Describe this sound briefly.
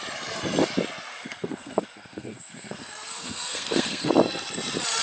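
RC speedboat's motor whining as it runs at speed, the whine gliding up and down in pitch with the throttle. Irregular rough gusts of noise run through it, from the hull slapping the water and wind on the microphone.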